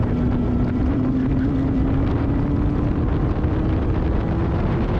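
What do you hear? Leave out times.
Racing kart engine heard on board at race pace, its pitch climbing and dropping again and again as it revs up along the straights and slows for the corners.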